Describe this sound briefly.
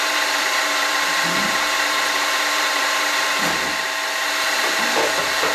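Optimum MB4 mill-drill running a shell mill across the top of cast pillar blocks, surfacing the castings. It makes a steady machine whine of several held tones over the even hiss of the cut. The sound starts abruptly at full level.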